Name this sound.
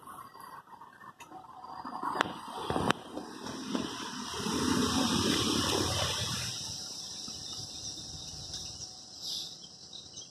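traffic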